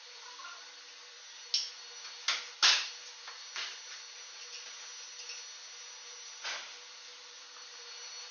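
A handful of sharp knocks and clanks from hands-on work among the stationary steam engine's pump machinery, the loudest about three seconds in, over a steady background hum.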